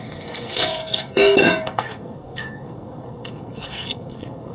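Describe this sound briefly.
Stainless steel kitchenware clinking and clanking while custard is strained through a mesh sieve over a metal pot.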